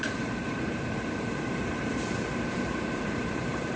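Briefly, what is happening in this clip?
Cincinnati Bickford radial arm drill running: a steady mechanical hum with an even high whine.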